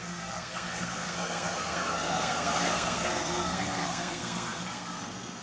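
Engine noise of a passing vehicle: a steady low hum and rushing noise that swells to a peak about two and a half seconds in, then fades away again.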